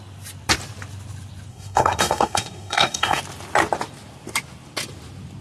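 Irregular sharp clinks and knocks of stone pieces and hand tools being handled and set down, bunched together about two to four seconds in.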